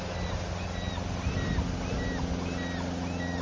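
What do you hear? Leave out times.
Steady low motor drone.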